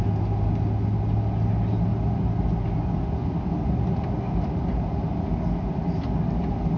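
Steady low drone of a jet airliner's engines heard from inside the passenger cabin while the plane is on the ground, with a low hum that fades about two seconds in.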